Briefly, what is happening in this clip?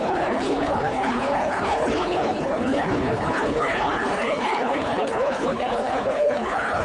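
Chatter of many spectators talking at once, overlapping voices at a steady level with no single voice standing out.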